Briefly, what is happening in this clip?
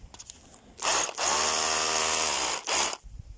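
Small clicks of an SDS-plus masonry bit being pushed and locked into the chuck of a Parkside PBHA 12 A1 12 V cordless hammer drill.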